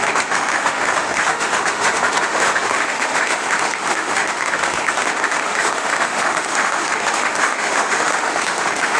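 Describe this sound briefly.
Audience applauding.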